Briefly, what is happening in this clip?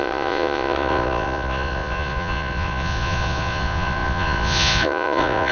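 Horn of a BNSF diesel freight locomotive, a GE ES44AC, blowing a long blast, a short blast and a final long blast, typical of a level-crossing signal. After the last blast cuts off, the steady noise of the locomotives and empty coal cars rolling past grows louder.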